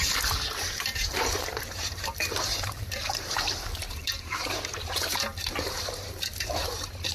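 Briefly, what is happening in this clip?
Hand squelching and mixing raw quail pieces through a wet mint-coriander masala paste in a metal pot, with irregular wet slaps and sloshes.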